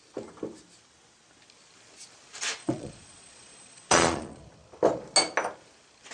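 Soft-faced hammer tapping an aluminium slab laid on a cast-iron chuck backing plate: a series of separate knocks, the strongest about four seconds in, driving the backing plate down onto transfer screws so their points mark the bolt-hole positions.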